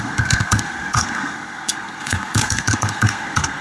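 Computer keyboard typing: two short runs of keystrokes, each ending with a single sharper key press, as two words are typed and entered.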